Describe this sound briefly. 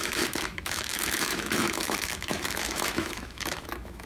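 Clear plastic packing wrap crinkling in irregular bursts as it is pulled out of a handbag and crumpled by hand.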